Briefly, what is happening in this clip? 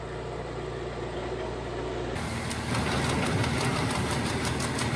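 Wood chippers running and chipping branches, in several cut-together clips: a steady engine drone under a dense, fast crackle of wood being chewed up. The sound changes abruptly from one clip to the next.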